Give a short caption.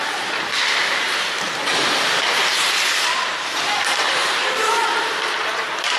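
Ice hockey play in an arena: several sharp knocks of sticks, puck or boards ring out in the rink.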